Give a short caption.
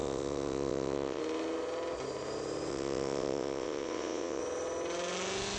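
2020 Shelby GT500's supercharged 5.2 L V8, breathing through a Lethal Performance track exhaust, makes a full-throttle pull on a chassis dyno.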